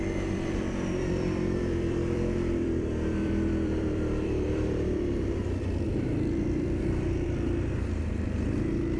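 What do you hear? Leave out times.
ATV engine revved and held at steady revs.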